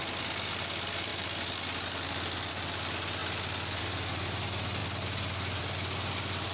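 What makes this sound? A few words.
truck engine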